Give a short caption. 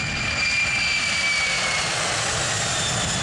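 Boeing 767 airliner's jet engines at takeoff thrust on the takeoff roll: a steady high whine that grows louder.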